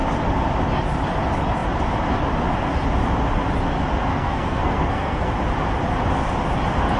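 Steady running noise inside the carriage of a Kawasaki C151 metro train travelling at speed through a tunnel: a loud, even rumble of wheels and running gear.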